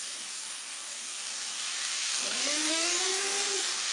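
Ground turkey frying in a hot skillet with a steady hiss. The hiss grows louder as marinara sauce is poured into the pan. A short rising tone sounds about two and a half seconds in.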